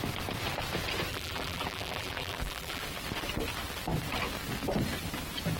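Horse hooves and footsteps on dirt: scattered, uneven clops and knocks over the low hum of an old film soundtrack.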